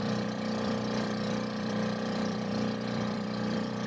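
Fishing boat's engine running steadily underway, an even drone that holds the same pitch throughout.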